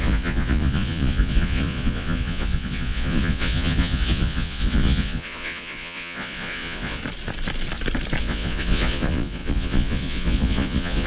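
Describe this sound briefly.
Mountain bike riding fast down a rough dirt trail: tyres crackling and rattling over the ground and the bike chattering over bumps, with wind buffeting the microphone.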